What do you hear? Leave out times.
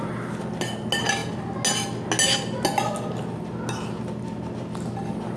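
Metal spoons scraping and clinking against ceramic dinner plates while eating.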